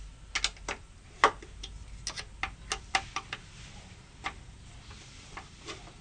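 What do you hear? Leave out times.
Irregular sharp metallic clicks and ticks as a Torx key turns in the screws holding a BMW E36 front door lock latch; the tool taps and slips in the screw heads.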